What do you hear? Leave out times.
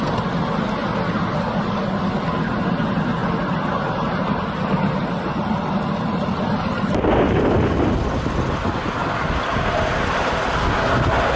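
Ride-on miniature railway train running along its track, a steady rumble of the wheels on the rails.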